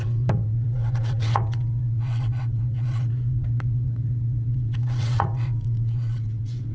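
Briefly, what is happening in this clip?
Knife chopping through a zucchini onto a wooden cutting board.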